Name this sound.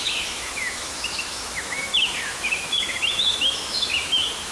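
bird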